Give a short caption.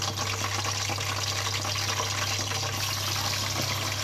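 Quail frying in hot oil in a pot: steady sizzling and crackling that grows gradually louder as more birds go into the oil. A couple of sharp clicks stand out.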